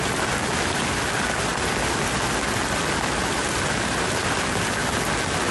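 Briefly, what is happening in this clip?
Steady rain: an even hiss of many drops, with a few single drop ticks standing out here and there.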